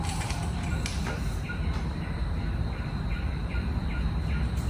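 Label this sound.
bird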